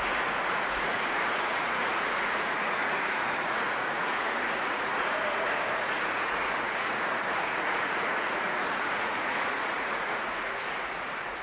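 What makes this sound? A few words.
audience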